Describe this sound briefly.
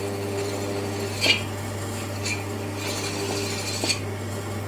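Shimpo RK10 electric potter's wheel running with a steady motor hum, while hands rub against the spinning wet stoneware bowl in several short scraping passes. A few sharp clicks break through.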